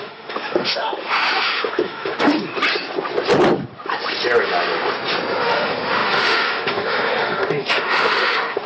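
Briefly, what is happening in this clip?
A voice talking indistinctly throughout, with a few sudden sharp knocks.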